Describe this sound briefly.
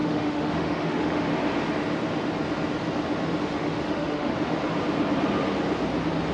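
A steady machine hum with an even rushing noise under it, unchanging throughout.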